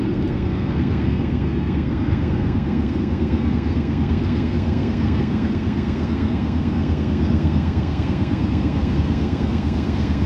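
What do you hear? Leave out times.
Diesel locomotives of a CSX freight train running in a steady low rumble as the train approaches.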